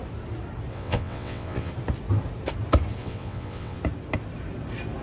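Meat cleaver chopping poached chicken on a wooden chopping board: about nine sharp, irregularly spaced strikes, the loudest about three seconds in.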